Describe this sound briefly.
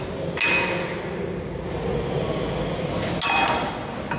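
Steel spanner clinking on the nuts and bolts of a Victaulic grooved pipe coupling as the bolts are tightened.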